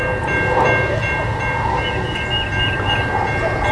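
Grade-crossing warning bell ringing steadily over a low rumble: the crossing has been activated by an approaching train.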